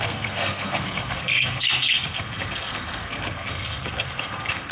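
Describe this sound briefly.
Pet budgerigars chirping faintly.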